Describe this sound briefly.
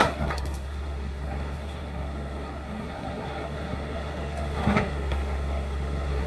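Hydraulic excavator's diesel engine running steadily under heavy load as it works to uproot a bamboo root clump, hard enough that its rear lifts.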